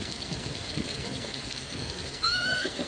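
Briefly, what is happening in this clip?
Hot-spring water trickling and pouring steadily.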